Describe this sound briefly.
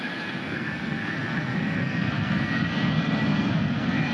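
Airliner engines growing louder as the aircraft passes close: a high, steady whine over a deep rumble.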